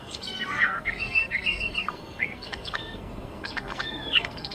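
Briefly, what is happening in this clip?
Wild birds chirping and singing, many short high calls overlapping.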